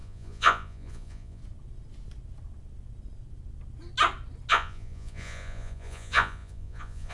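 Four short, sharp barks spaced irregularly over several seconds, over a low steady hum.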